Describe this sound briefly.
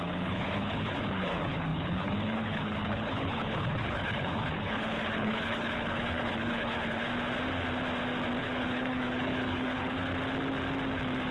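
Hillman Imp race car's rear-mounted four-cylinder engine running hard, loud from inside the cabin.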